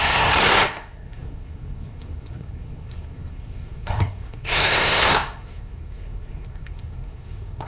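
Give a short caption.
Hercules 20V cordless drill-driver run in about eight separate bursts, backing out screws.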